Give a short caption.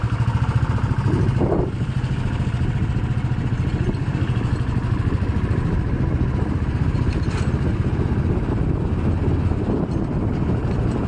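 A motor vehicle engine running steadily with a low hum.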